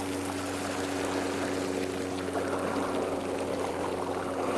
La Couarde-sur-Mer, France - The sea
The sea during the low tide on the small beach of La Couarde.